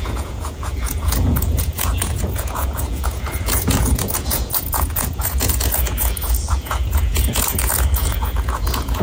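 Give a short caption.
Two baby rabbits chewing cabbage leaves: faint, quick crunching and nibbling clicks throughout.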